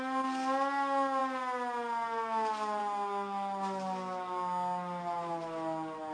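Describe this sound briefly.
A single continuous droning tone with many overtones.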